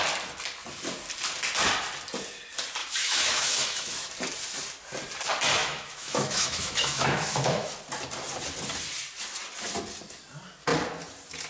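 Cardboard shipping box being torn open by hand: packing tape ripping off and the cardboard flaps being pulled up and folded back, a run of rips, rustles and dull knocks.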